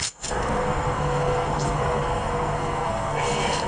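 Video camera starting a new recording: a short click with a moment's dropout just after the start, then steady low hiss of room tone with a faint hum and a brief rustle late on.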